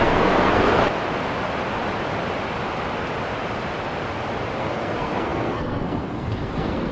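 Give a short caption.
Ocean surf breaking steadily on a sandy beach.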